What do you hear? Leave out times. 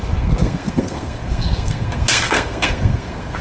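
Several short, sharp hisses of gas let out through manifold gauge hoses at an air-conditioner outdoor unit's service valves.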